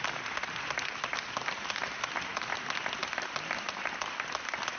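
Audience applauding, with many individual hand claps standing out.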